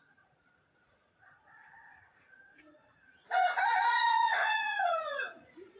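A rooster crowing once, loud and about two seconds long, a little past halfway, its pitch falling at the end; fainter calls come before it.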